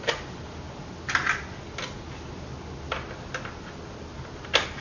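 Plastic body shell of an HO-scale model couchette car being snapped onto its underframe: about six small, sharp plastic clicks spread over a few seconds, the loudest near the end as the clips engage.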